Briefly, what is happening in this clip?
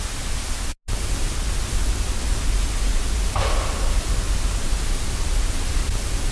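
Heavily boosted night-time field recording from a digital recorder.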